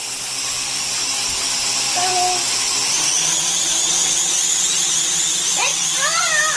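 Vectron remote-control flying saucer toy, its small electric motor and fan running with a steady high whine that rises slightly in pitch about three and a half seconds in. A child's voice cries out briefly near the end.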